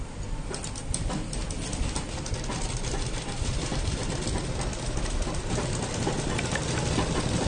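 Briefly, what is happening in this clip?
Usha sewing machine running steadily, its needle stitching a seam through cotton fabric.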